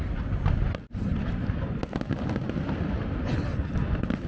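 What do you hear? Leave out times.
Fireworks display going off: a continuous rumble of bursts with many sharp bangs and crackles in quick succession.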